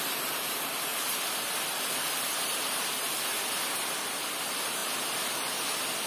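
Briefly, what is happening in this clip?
Heavy rain falling steadily on trees and broad banana leaves: a dense, even hiss.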